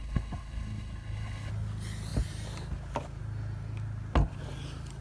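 Screwdriver driving the mounting screws of a slam latch into a metal baggage door: a few light clicks and scrapes, then one sharp knock about four seconds in, over a steady low hum.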